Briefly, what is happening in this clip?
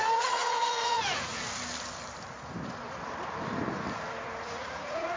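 Radio-controlled racing boat's motor running at high revs with a high-pitched whine.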